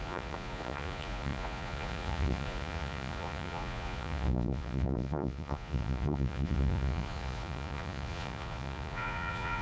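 Wind on the microphone with a low rumble, swelling in a few gusts midway. About a second before the end, a distant locomotive horn starts sounding a steady chord as the approaching Capitol Corridor train's F59PHI nears.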